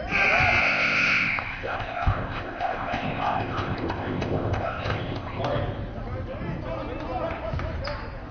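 Gym scoreboard horn sounds once, a steady buzz of about a second and a half, the loudest thing here. Then a basketball bounces on the hardwood among players' and spectators' voices, and a short high whistle blast comes right at the end.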